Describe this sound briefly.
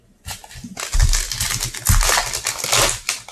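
A foil trading-card pack being torn open and its wrapper crinkled.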